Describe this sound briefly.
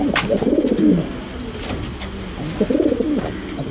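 Lahori pigeons cooing repeatedly in low, rolling coos.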